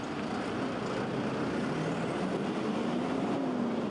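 Fire truck's engine running as the truck pulls out of the station garage, a steady low drone with its pitch rising a little and falling back near the end.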